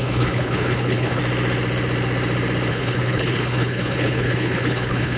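Engine idling with a steady, unchanging low drone.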